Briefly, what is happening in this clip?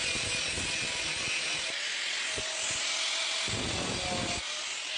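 Electric angle grinder with a cut-off disc cutting through the protruding end of a steel rebar axle, running steadily under load.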